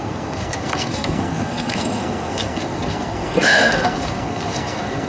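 Galvanized sheet-metal parts being handled and pressed together by hand, giving light metallic clicks and taps, with a brief louder scrape about three and a half seconds in.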